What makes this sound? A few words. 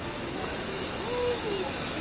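vehicle engine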